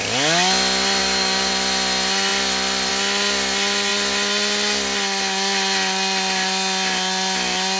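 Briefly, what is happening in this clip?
Small two-stroke gas chainsaw running.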